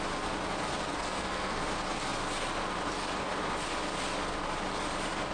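Steady factory noise: a continuous machine hum under a rushing hiss, unbroken and even in level.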